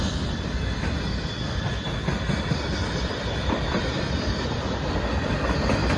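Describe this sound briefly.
Freight cars rolling past at close range: a steady rumble of steel wheels on rail with a continuous clickety-clack as the wheels cross rail joints.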